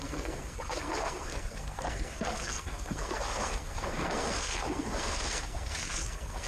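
Legs sloshing through shallow water while wading, with irregular splashes. Near the end come footsteps onto a gravel shore.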